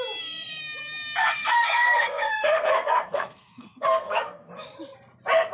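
A rooster crowing: one long held call, followed by several short loud calls.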